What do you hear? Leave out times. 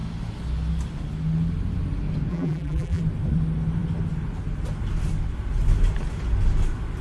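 Low, steady rumble of a car's engine and tyres heard from inside the cabin while driving slowly on wet pavement in the rain, with a few brief louder swells.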